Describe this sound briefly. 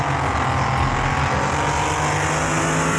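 High-powered racing jet boat engine running at full throttle, its pitch sliding down and back up.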